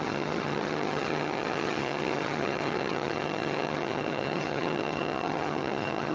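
Steady mechanical rumble and hiss of dockside machinery, with a faint high whine coming and going in the second half.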